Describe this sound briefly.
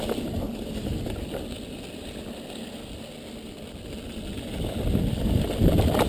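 Mountain bike rolling over a dirt trail: tyre noise and rattling of the bike.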